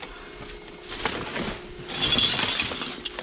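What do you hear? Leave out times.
Hands rummaging through trash in a dumpster: plastic bags and packaging crinkling and rustling, with clicks and clinks of plastic items knocking together.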